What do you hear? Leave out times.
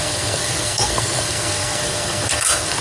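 Sliced onions frying in oil in an aluminium saucepan, a steady sizzle as they cook down towards golden. Metal clinks and scrapes of stirring against the pan come now and then.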